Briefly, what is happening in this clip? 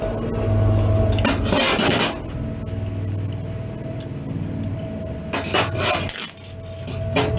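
Stick (arc) welding with a coated electrode rod.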